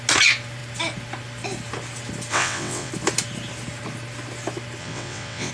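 Short, sharp knocks and clicks of a baby handling a hard plastic toy, the loudest about half a second in and several fainter ones after, over a steady low hum.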